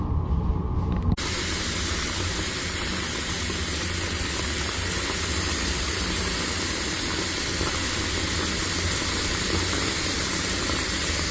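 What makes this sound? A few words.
hiss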